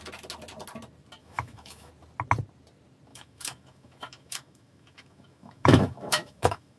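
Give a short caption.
Socket ratchet clicking in quick runs as it turns the rocker cover bolts on a motorcycle engine's cylinder head.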